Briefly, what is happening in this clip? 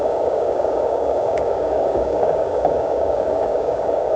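Steady background noise with a low rumble, and a few light plastic clicks and knocks from the taillight assembly and its bulb sockets being handled.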